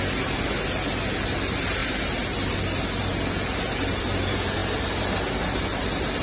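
Steady machine noise from a concentric double-shaft industrial mixer: a constant electric-motor hum under an even rushing noise.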